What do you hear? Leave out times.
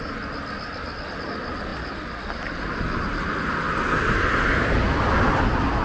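Insects chirping steadily in a high, pulsing trill.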